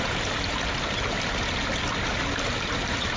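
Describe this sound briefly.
Small waterfall trickling over rocks into a backyard pond, a steady splashing of falling water.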